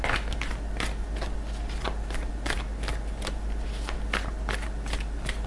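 A deck of tarot cards being shuffled by hand: a steady patter of short card snaps and clicks, about three or four a second.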